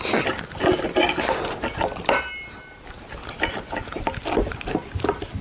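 Shiba Inu licking an empty stainless steel bowl clean: a run of wet tongue laps and scrapes against the metal. About two seconds in comes one sharp clink, the loudest sound, and the bowl rings briefly after it.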